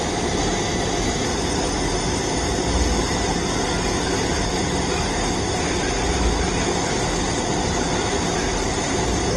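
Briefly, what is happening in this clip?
Steady rushing noise of a jet aircraft running on a flightline, with faint steady whines over the hiss.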